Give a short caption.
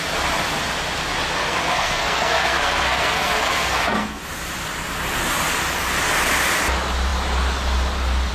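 Soft-wash spray gun shooting a steady hissing stream of cleaning solution onto vinyl siding to treat lichen.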